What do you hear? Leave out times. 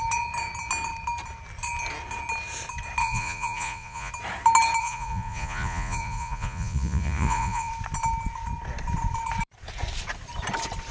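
A water-buffalo cart on the move: a steady ringing tone carries through, over low rumbles and scattered clicks and knocks from the wooden cart.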